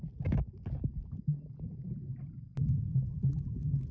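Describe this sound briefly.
Muffled, low, churning rumble of water heard with the camera underwater while snorkelling.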